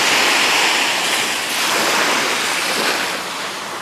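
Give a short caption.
Sea surf washing on a beach: a steady hiss of waves that swells and eases.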